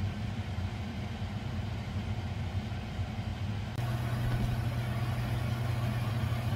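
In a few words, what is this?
machine hum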